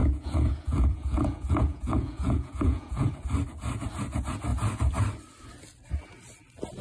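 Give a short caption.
Gloved hand scrubbing a microfiber rag back and forth over carpet pile, working solvent-softened paint out of the fibers.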